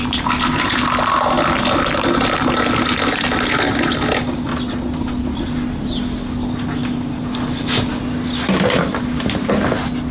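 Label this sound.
pouring liquid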